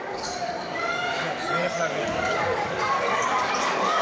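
Basketball game sounds in an echoing arena: the ball bouncing on the hardwood floor with short knocks, over the voices of players and spectators.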